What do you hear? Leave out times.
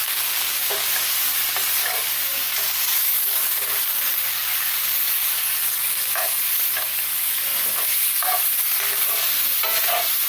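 Ground beef in taco seasoning and freshly added water sizzling in a cast-iron skillet, while a metal spoon stirs and scrapes through it, clicking against the pan now and then.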